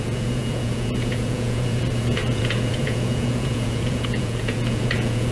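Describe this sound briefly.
Computer keyboard keys clicking in short, irregular runs as a command is typed, over a steady low hum.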